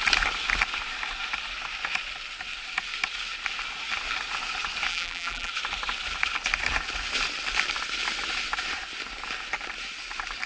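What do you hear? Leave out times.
Mountain bike rolling down a packed-snow track, its tyres crunching and hissing over the snow.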